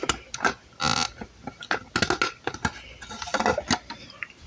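Hard plastic LEGO parts clicking and rattling as they are handled and fitted together on the book casing's hinge, with a short rustle about a second in and a quick run of clicks a little after two seconds.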